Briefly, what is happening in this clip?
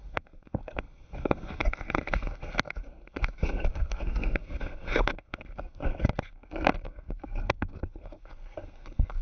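GoPro camera housing knocking and rubbing against the scuba gear it is clipped to as the wearer moves: irregular clattering knocks over a constant low rumble.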